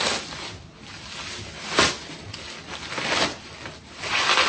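Plastic bubble wrap crinkling and rustling in several bursts as it is pulled and torn off a box.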